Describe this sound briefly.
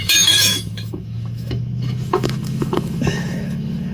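Steel tire pry bars clanking against a mini tire changer and wheel rim while a mower tire's bead is worked over the rim.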